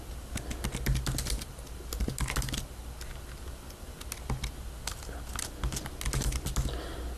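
Typing on a computer keyboard: runs of quick key clicks with a quieter pause in the middle.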